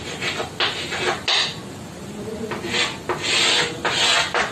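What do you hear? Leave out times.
Chalk drawing lines on a chalkboard: a series of separate strokes.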